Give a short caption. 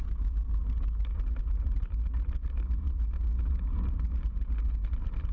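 Wind buffeting an action camera's microphone with a steady low rumble, over mountain-bike tyres crunching on gravel and the bike rattling.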